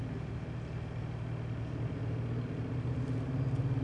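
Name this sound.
boat engine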